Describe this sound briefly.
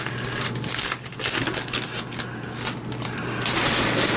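Baseball card pack wrapper crinkling and cards being handled.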